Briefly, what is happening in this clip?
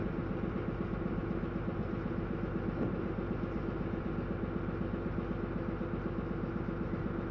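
Passenger boat's engine running steadily, heard from on board.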